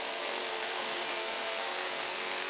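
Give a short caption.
Supercharged engine of a modified four-wheel-drive pulling truck held at high revs under load through a pull, running hard and steady with little change in pitch.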